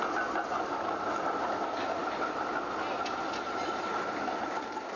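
A tram passing close by: loud rolling noise with a steady high-pitched whine and scattered clicks from the wheels on the rails, fading away near the end.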